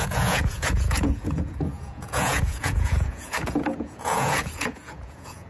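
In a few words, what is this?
cleaver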